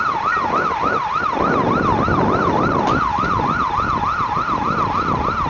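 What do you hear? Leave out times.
Travel warning siren of a rail-mounted gantry crane in motion.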